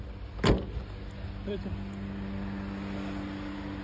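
Car engine rumbling steadily. About a second in there is one short loud sound, and from about halfway a long, steady, low two-note tone is held.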